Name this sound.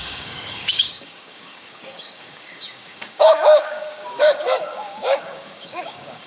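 bird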